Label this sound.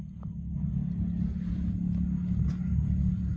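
rumble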